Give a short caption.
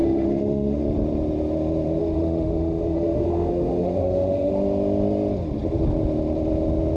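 Honda CBR1000RR Fireblade's inline-four engine pulling the bike along, its pitch climbing and falling with the throttle.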